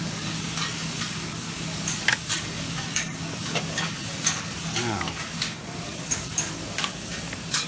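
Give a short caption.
Steady sizzling hiss of food frying on a Mongolian barbecue grill, over a steady low hum.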